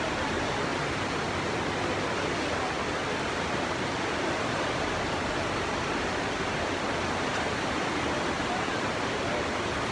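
Steady, even rushing hiss of water: floodwater running fast through a street, with rain falling.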